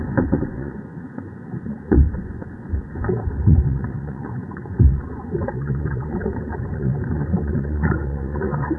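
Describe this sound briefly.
Canoe being paddled.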